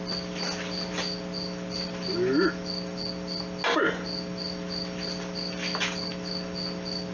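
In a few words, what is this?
metal knock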